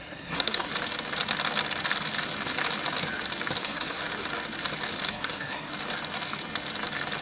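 Steady rain falling, a dense patter of many small drop clicks, cutting in abruptly less than half a second in.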